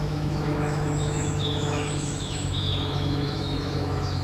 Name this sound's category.
Soundscapes > Nature